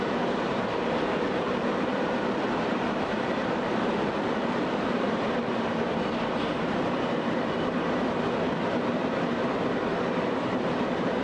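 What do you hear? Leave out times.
Steady, unbroken drone and hum of a ship's air-conditioning and refrigeration plant running: compressor and pump machinery heard in the machinery room.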